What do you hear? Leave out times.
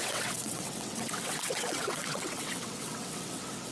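A hooked fish splashing at the water's surface in several irregular bursts.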